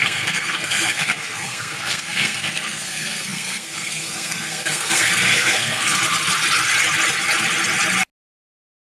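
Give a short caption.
Thick tomato pizza sauce simmering and crackling in a non-stick pan while it is stirred with a silicone spatula.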